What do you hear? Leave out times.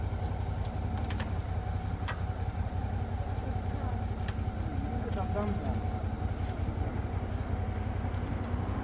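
Roadside sound.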